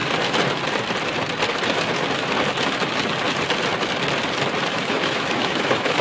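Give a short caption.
Steady rain falling on a surface, a dense even spread of drops that neither builds nor eases.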